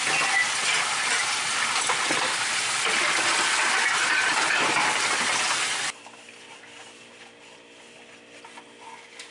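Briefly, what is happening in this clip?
Kitchen sink tap running in long stretches while dishes and mugs are washed by hand, with quieter gaps of handling in between.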